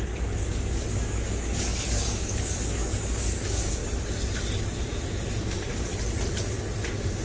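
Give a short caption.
Water running steadily from a handheld sprayer hose onto a Great Dane's coat and into a stainless steel wash tub.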